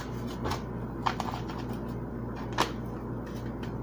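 Ranch dressing seasoning packet crinkling and rustling as it is handled and opened, with a few sharper clicks about a second in and near three seconds.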